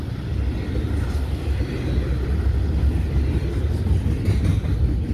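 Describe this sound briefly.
Canadian National intermodal freight train with EMD diesel locomotives (SD70M-2 and SD75I) passing.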